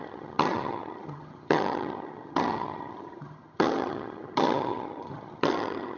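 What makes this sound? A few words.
tennis ball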